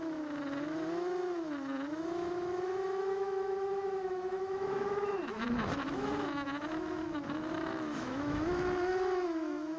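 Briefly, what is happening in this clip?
Brushless motors and propellers of a ZMR250 racing quadcopter whining from on board, the pitch rising and dipping as the throttle changes.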